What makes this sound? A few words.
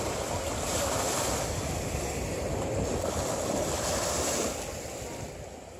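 ocean waves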